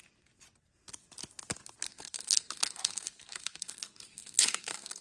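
Foil wrapper of a Pokémon Trick or Trade booster pack crinkling in the hands and being torn open, in quick crackles that begin about a second in, loudest near the end.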